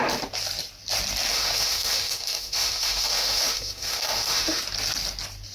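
Clear plastic bag crinkling and rustling as it is handled and pulled from a cardboard box, in uneven runs with short pauses, after a brief louder sound right at the start.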